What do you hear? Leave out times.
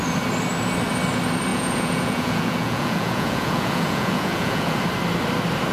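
Electric passenger train running, heard from inside the car.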